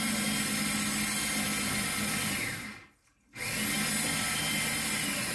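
Rechargeable drill spinning a drill-driven oil pump steadily, pumping oil into an LS V8 to pre-lube it and hold about 20 psi oil pressure. The sound cuts out completely for about half a second near the middle.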